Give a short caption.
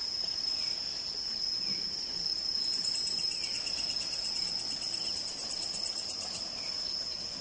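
Night insects calling: a steady high-pitched cricket-like trill holds throughout.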